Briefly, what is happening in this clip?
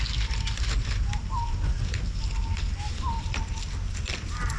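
Young wild phak wan (Melientha suavis) shoots being snapped off by hand, a few sharp crisp snaps spread through, with leaves rustling. Faint bird calls behind.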